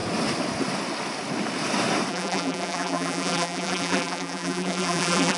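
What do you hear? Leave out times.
Churning Caldron, a boiling thermal pool, churning and splashing.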